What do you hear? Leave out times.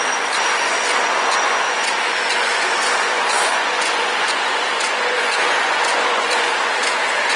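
Road traffic: buses, cars and trucks running along a busy multi-lane street, a steady noise with occasional sharp clicks and a few brief faint high squeals.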